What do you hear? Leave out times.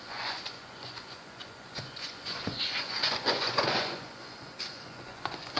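Paper pages of a colouring book being turned by hand.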